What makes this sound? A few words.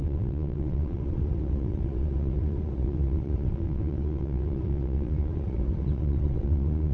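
truck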